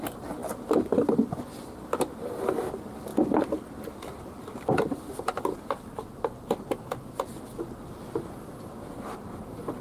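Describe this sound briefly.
Nissan SD22 diesel cylinder head being lifted and turned over by gloved hands, knocking and clunking irregularly against a wooden pallet.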